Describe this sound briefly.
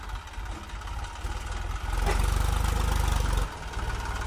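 HMT 3522 tractor's diesel engine running under load, pulling a loaded trolley.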